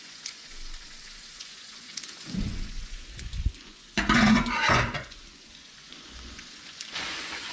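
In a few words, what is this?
frying pan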